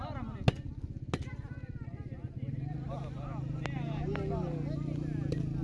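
A volleyball struck by players' hands: four sharp slaps, the loudest about half a second in. Players' and onlookers' voices run throughout, over a steady low drone that grows louder about halfway.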